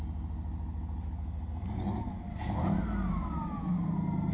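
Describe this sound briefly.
Turbocharged 5.2L Magnum V8 of a Dodge Ram pickup running through its newly built turbo exhaust.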